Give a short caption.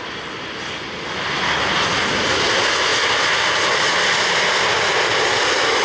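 Jet airliner passing close by.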